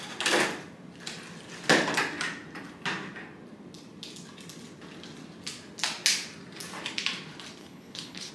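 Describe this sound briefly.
Stiff clear plastic blister packaging crinkling and crackling in irregular bursts as hands pull small toy accessories out of their moulded tray.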